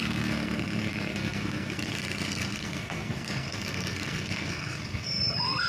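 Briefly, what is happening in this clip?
A large handheld firework tube fizzing and crackling as it is lit and its fuse burns, before its first shot.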